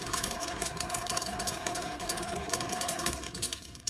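A reel machine running: a steady whirring hum with rapid clicking. The hum dies away about three and a half seconds in, leaving faint clicks.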